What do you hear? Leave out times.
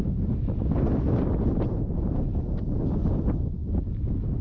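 Wind buffeting the camera's microphone, a heavy, uneven rumble that rises and dips with the gusts.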